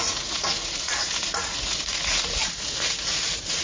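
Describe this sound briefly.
Fried rice sizzling in an iron wok while a metal wok ladle stirs and scrapes it.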